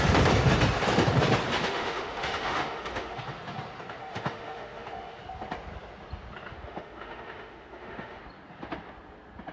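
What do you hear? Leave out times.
Japanese level-crossing bell ringing in a fast steady ding-ding.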